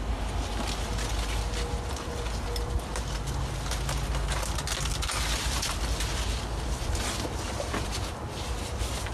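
Corn leaves and husks rustling and crackling as an ear of corn is worked off the stalk by hand, with one sharp snap a little past halfway as the ear breaks free.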